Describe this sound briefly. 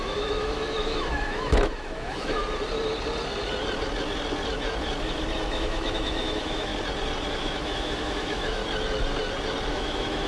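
Traxxas TRX-4 Sport RC crawler's electric motor and gearbox whining as it drives, the pitch drifting up and down with throttle.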